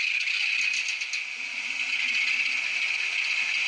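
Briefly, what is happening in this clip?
Sound decoder in an N gauge Farish Class 45 'Peak' model playing a diesel engine running, thin and high through its tiny speaker.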